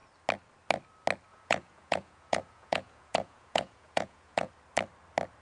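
Drumstick buzz strokes on a practice pad: short, compressed multiple-bounce 'crushes' played with the left hand as steady eighth notes, about two and a half a second.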